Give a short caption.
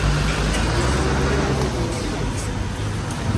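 Street traffic: a motor vehicle's engine passing close by on the road.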